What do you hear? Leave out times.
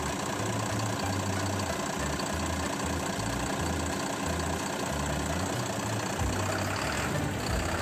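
Mitsubishi Fuso 10-wheeler truck's diesel engine idling.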